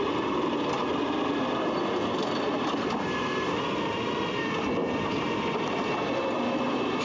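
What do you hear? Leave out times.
Peterbilt 320 refuse truck with a Heil Mini PenPac side-loader body, its engine running while the hydraulics work the cart-loading arm and conveyor. A whine rises and falls in pitch several times.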